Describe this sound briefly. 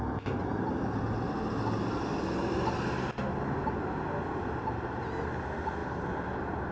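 Heavy emergency vehicle engine running with road traffic noise.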